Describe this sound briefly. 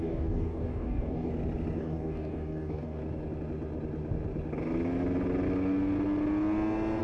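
Two-stroke engine of an Aprilia SR 125 scooter bored out with a Malossi 172 cc kit, heard from the rider's seat while riding.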